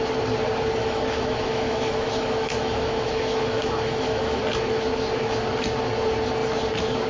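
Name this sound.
trading cards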